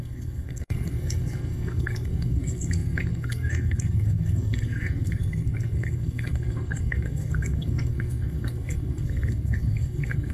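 Two cats lapping water from a plastic bowl: a quick, irregular run of small clicks, over a steady low rumble.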